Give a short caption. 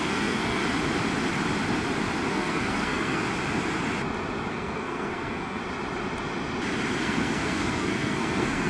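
Ocean surf breaking and washing up a sandy beach: a steady rush of waves that swells and eases gently, with some wind on the microphone.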